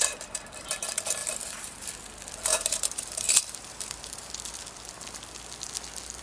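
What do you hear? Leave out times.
Pepper rice sizzling on a hot pan: a steady hiss with scattered crackles.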